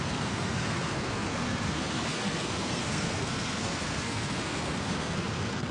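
A loud, steady rushing noise with no distinct events in it.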